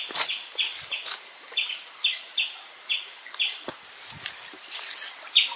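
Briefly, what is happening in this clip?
Small birds chirping in quick runs of short repeated notes over a steady, high-pitched insect drone.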